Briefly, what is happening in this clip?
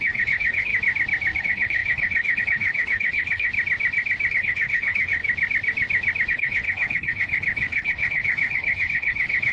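European greenfinch singing one long, unbroken, rapid trill on a steady pitch.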